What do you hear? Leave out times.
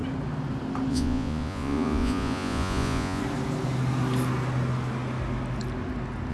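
Street traffic.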